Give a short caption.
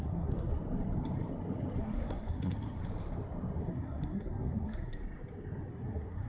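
Low road and wind rumble of a moving car, heard from inside.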